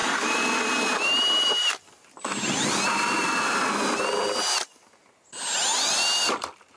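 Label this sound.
cordless drill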